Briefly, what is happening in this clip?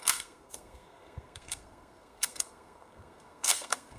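Mauser Karabiner 98k bolt-action rifle being handled and its bolt worked.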